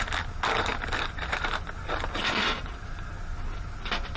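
Plastic lure packets crinkling as they are handled, in two short bursts, about a second in and again just past two seconds, with a sharp click near the end.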